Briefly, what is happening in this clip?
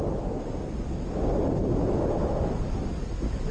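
Airflow buffeting the action camera's microphone during a paraglider flight.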